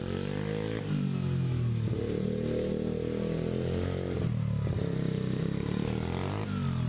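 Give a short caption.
Motorbike engine running under way and revving up and dropping back repeatedly.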